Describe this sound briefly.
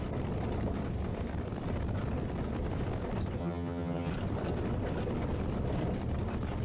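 Car driving over a rough unpaved road, heard from inside the cabin: a steady low rumble of tyres and engine with scattered rattles and clicks.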